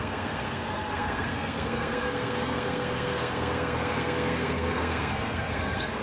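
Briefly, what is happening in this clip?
Volvo B7TL double-decker bus under way, heard from inside the passenger saloon: its diesel engine and drivetrain run with a steady drone and a few held tones over road noise.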